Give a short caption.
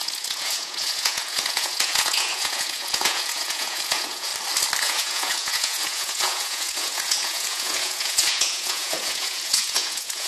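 Bubble wrap and paper packing crinkled and torn by hand to unwrap a parcel: a continuous dense crackling full of sharp snaps.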